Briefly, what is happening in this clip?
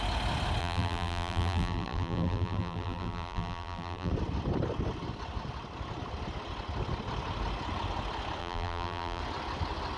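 Truck engine idling steadily.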